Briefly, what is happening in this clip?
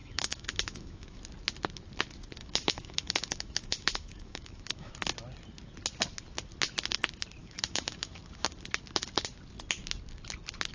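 Campfire crackling: a steady, irregular run of sharp pops and snaps from the burning wood.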